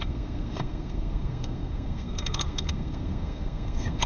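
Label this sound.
ratchet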